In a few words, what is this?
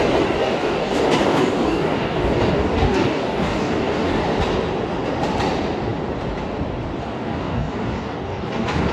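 subway train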